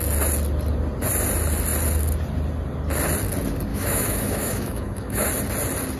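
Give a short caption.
Wind buffeting an outdoor microphone: a steady low rumble with gusty rushing swells.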